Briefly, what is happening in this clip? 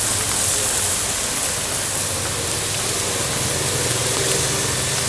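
Rainy street ambience.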